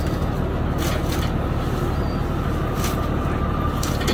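Steady low drone of an engine running, with a few sharp knocks and slaps as dogfish are handled in the boat's hold.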